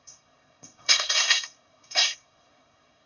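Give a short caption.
Metal pots, pans and utensils knocking and clinking on a gas hob as cookware is moved about: a few single knocks.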